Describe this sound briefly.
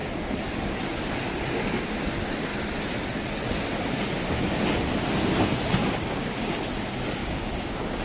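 Wind buffeting the microphone over choppy open sea, with waves splashing and sloshing close by; a steady rush of noise that swells a little now and then.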